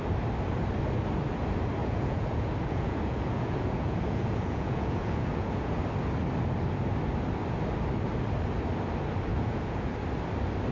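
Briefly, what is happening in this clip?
Steady low rumble of outdoor background noise.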